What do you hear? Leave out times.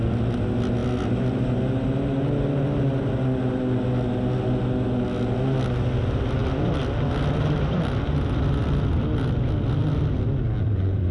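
Multirotor drone's motors and propellers buzzing steadily, their pitch wavering up and down as the drone manoeuvres and changes speed.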